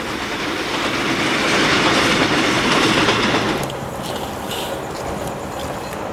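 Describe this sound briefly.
Electric passenger train passing at speed.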